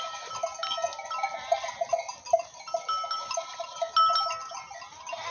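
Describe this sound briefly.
A flock of sheep and goat kids bleating, many calls overlapping, with animal bells ringing among them.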